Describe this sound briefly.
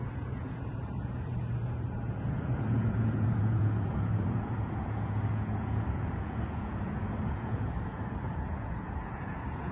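Steady rush of road traffic on a nearby bridge.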